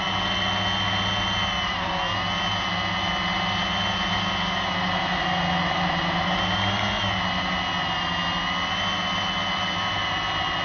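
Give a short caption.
Blade 350QX quadcopter's four electric motors and propellers whining steadily, heard up close from the onboard camera.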